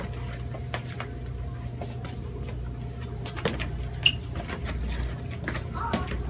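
Shuffling, footsteps and small knocks of a few people moving about and walking out, with a couple of short high squeaks, over a steady low hum.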